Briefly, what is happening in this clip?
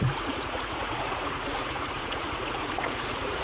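Shallow rocky stream running faint and steady, with a handful of small scattered clicks and taps.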